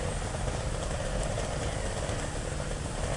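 A motorcycle engine idling steadily, a low, even rumble.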